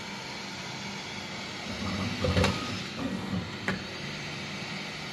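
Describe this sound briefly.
Bambu Lab X1-Carbon 3D printer at work.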